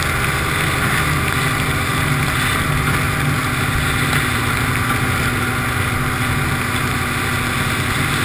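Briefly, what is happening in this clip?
Snowmobile engine running steadily while riding.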